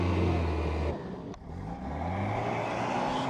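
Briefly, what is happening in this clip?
Off-road 4x4 SUV's engine pulling hard up a slope.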